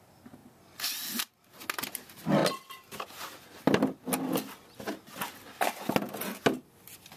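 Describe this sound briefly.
Power drill with a 1/8-inch bit boring through the plastic panel of a compost tumbler in two short bursts.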